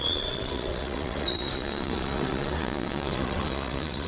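A heavy truck's engine running with a steady low rumble, with a few short bird chirps in the first two seconds.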